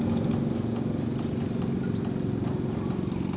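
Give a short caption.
An engine running steadily, a low continuous drone.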